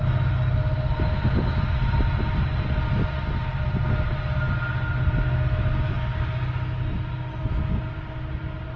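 BNSF diesel locomotives working under load as they push a loaded coal train up a grade: a steady heavy rumble with several steady tones over it, easing off about seven seconds in.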